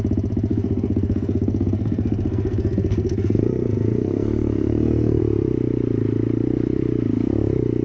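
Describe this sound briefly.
Pit bike's single-cylinder four-stroke engine running while riding, loud throughout.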